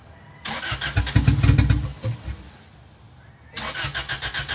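Turbocharged Toyota 1ZZ four-cylinder in a 7th-gen Celica being cranked by its starter. About half a second in, it cranks, catches briefly and dies. A second bout of cranking near the end doesn't catch. The owner puts its failure to run on its own down to a stock naturally aspirated Power FC map running far too rich for the 630cc injectors.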